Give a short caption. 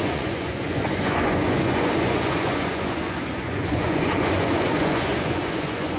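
Sea surf breaking on a pebble beach.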